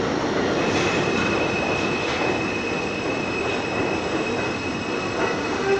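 R42 subway train rolling along the platform with a steady rumble of wheels on rail. A high wheel squeal starts about half a second in and holds for about three seconds, and lower squeals come in near the end.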